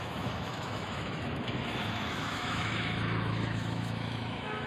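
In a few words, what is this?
vehicle engine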